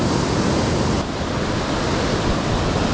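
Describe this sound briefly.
Ocean surf washing in over a rocky shore.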